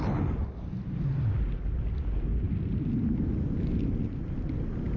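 Wind buffeting the microphone of a camera on a paraglider in flight: a loud, steady low rumble.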